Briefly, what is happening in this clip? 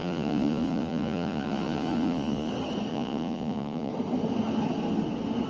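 Thameslink Class 700 Desiro City electric train running along the station platform.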